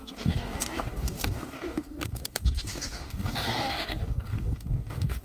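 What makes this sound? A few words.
goat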